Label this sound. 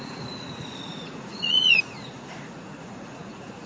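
cockatoo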